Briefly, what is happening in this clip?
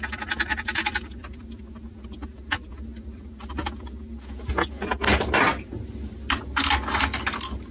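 Irregular small clicks and rustles of hands pushing spade connectors onto a replacement pressure switch (pressostat) and handling its wires. The sounds are faint and come in two busier spells.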